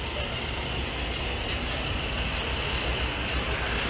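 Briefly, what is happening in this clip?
Semi-truck race haulers driving slowly past, their diesel engines running at low speed.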